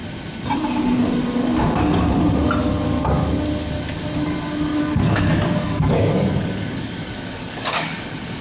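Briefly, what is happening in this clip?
150-ton multi-cylinder hydraulic deep-drawing press line cycling.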